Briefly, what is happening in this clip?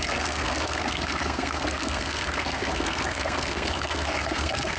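Shallow, clear mountain creek flowing and trickling over rocks and stones, heard close at water level as a steady babble.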